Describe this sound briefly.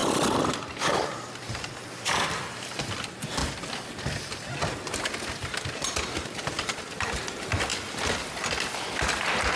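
A life-size horse puppet's hooves tapping and clopping on a stage floor, with horse breathing sounds voiced by its puppeteers.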